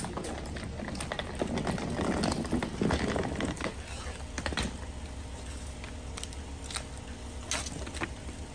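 Hard-shell rolling suitcase pulled over rough pavement, its wheels rattling, with scattered clicks and knocks from the luggage being handled.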